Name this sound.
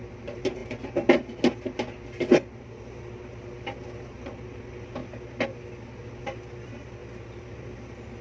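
dishes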